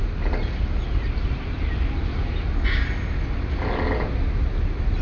鹽埕區, Kaohsiung City - In the dock
In the dock, Birds singing
Kaohsiung City, Yancheng District, 真愛碼頭, 14 May, 05:47